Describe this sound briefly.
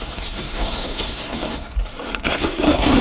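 Plastic crinkling and tearing.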